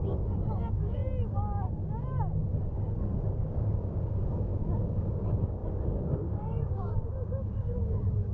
Beach at overcombe in summer 2009
in summer 2009 on beach at overcombe corner. rumble of sea and pebbles. Family talking in distance.